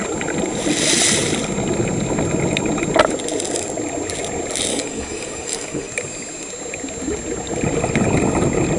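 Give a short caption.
Scuba regulator breathing heard underwater.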